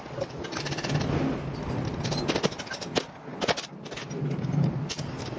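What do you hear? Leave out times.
Metal hand-tool clanks and clicks as the nut on a truck manual transmission's output flange is loosened with a breaker bar and socket.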